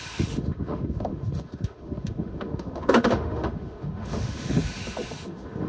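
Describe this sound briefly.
Wind on the microphone and sea noise around a small boat.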